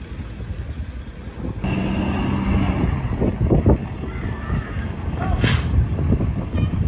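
A fire engine's diesel engine runs as the truck pulls slowly past, and a short air-brake hiss comes about five and a half seconds in.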